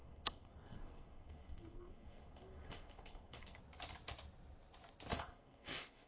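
Typing on a computer keyboard: a scatter of quick key clicks, with two louder clacks about four and a half and five and a half seconds in.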